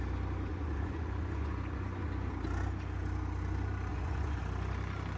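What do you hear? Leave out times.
Agri King 2055 tractor's diesel engine running steadily at about 1300 rpm, driving a PTO-powered round baler as it picks up straw.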